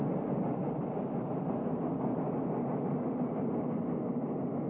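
Steam locomotive working with a train, a loud, steady running sound.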